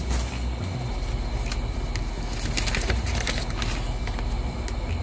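Plastic wrapping and paper being handled, rustling with several sharp crinkles, the densest a little past halfway, over a steady low hum.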